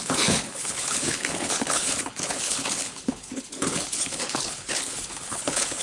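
Cardboard box and packing material being handled and pulled open by hand: continuous rustling and crinkling with scattered small knocks.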